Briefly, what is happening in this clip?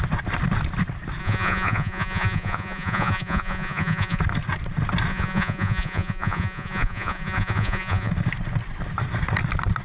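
Mountain bike ridden fast over a dirt trail: a steady rumble of wind on the microphone and tyres on the ground, with frequent irregular knocks and rattles as the bike hits bumps.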